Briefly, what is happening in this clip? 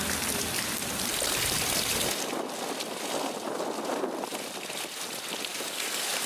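Steady rushing noise of wind and water.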